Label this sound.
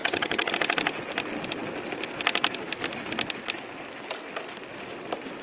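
clacking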